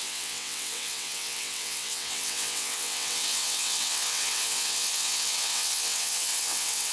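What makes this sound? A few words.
sizzling food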